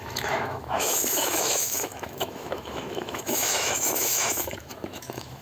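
Mouthfuls of instant noodles being slurped in, in two long, loud slurps about half a second in and again about three and a half seconds in, with quieter chewing between.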